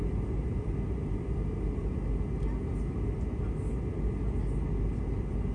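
Airbus A320 cabin noise in flight: a steady, dense low rumble of the jet engines and airflow, with a faint steady high tone above it.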